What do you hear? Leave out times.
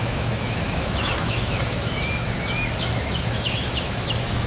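Outdoor bird chorus: many songbirds chirping and giving short slurred whistles, over a steady low rumble.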